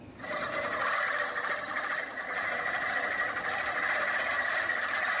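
Sharpex 16 MN manual push reel mower's cutting reel spinning past the bed knife, a steady whirr that starts about half a second in.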